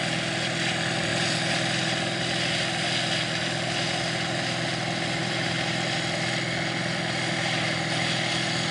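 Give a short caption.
White 9700 combine harvester running steadily under load while harvesting soybeans: a constant low engine drone with a dense, even mechanical hiss over it.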